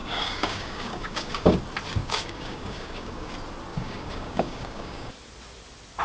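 A few light footsteps and small knocks over a low background hiss. The background then drops quieter all at once, and one more short knock comes near the end.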